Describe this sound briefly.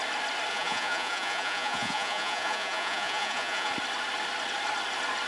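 Aquarium filter pump running: a steady mechanical hum with a hiss of moving water, and a few soft low knocks.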